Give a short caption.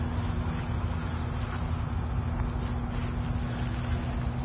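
Steady insect chorus: an even, high-pitched buzz that does not break, over a low rumble and a faint steady hum.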